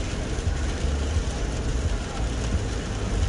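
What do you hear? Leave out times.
Steady low rumble of a car driving, heard from inside the cabin, with an even hiss of tyres on a wet, icy road.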